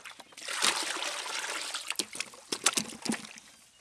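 Water splashing in a metal basin of sweet potatoes as they are washed: a dense rush of splashing about a second in, then a string of sharper splashes and knocks.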